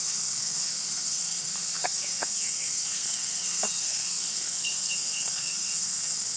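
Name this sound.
rooster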